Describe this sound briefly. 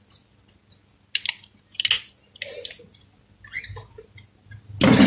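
Plastic Lego pieces being handled and pressed together: scattered sharp clicks.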